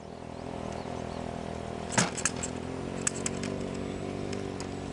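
Model airplane engine being started with a handheld electric starter pressed to the spinner, running steadily, with a few sharp clicks about two and three seconds in.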